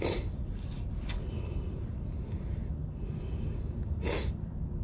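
Two short, sharp breaths about four seconds apart, over a steady low rumble of surf and wind.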